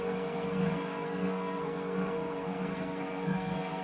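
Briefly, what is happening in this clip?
Steady machine hum.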